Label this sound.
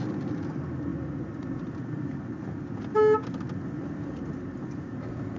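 car horn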